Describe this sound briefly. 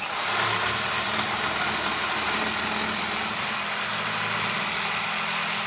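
Corded electric power saw cutting through a pine board.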